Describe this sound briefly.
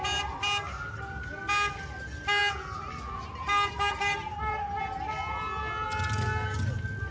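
A siren wailing slowly.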